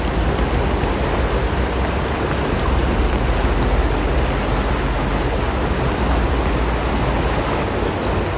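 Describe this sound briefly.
Steady rain falling with a river running beneath it: an even hiss with faint scattered ticks of drops.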